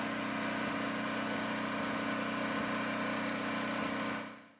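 Single-cylinder Honda-clone four-stroke overhead-valve generator engine running at a steady speed, on a new head gasket and freshly adjusted valves. The sound fades out near the end.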